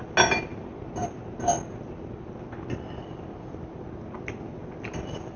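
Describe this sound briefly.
Metal fork clinking and scraping against a ceramic plate while eating: a scatter of faint, light clinks.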